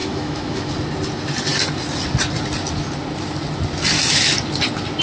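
Gift packaging rustling and crinkling as a package is opened, in several short bursts, the longest about four seconds in, over a faint steady hum.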